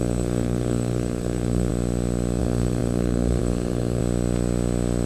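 Steady electrical hum with a buzzy stack of overtones, unchanging throughout, over faint hiss.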